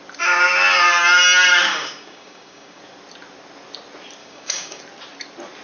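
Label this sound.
human voice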